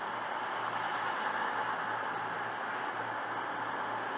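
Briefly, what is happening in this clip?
CrossCountry Voyager diesel multiple unit moving slowly alongside the platform, its underfloor diesel engines giving a steady drone over a rushing hiss.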